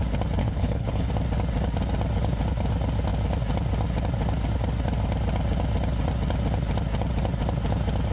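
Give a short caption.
2024 Harley-Davidson CVO Road Glide ST's Milwaukee-Eight 121 V-twin idling steadily through an SP Concepts Lane Splitter 2-into-1 exhaust, the stock cams unchanged.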